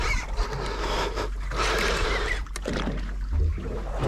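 Water lapping and sloshing against the side of a boat hull, with a low steady rumble and a few small knocks.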